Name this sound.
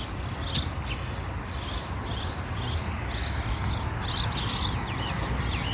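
songbird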